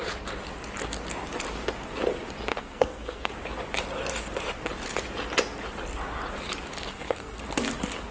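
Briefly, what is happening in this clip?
A person biting and chewing steamed momo dumplings, with many short mouth clicks throughout.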